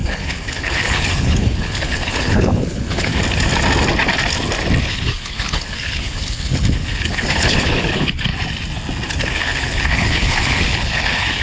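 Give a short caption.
Downhill mountain bike running fast over a rough dirt trail, heard from on the bike: continuous tyre noise on dirt with irregular rattles and knocks as the bike hits bumps and rocks.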